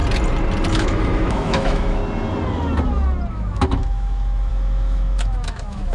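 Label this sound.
engine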